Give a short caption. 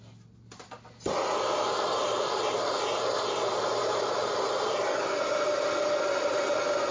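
Handheld trigger-start torch (Bernzomatic TS8000) burning with a steady hiss as it heats the unibody frame rail during a frame-straightening pull.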